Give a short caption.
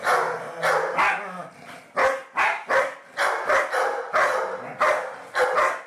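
Dogs barking.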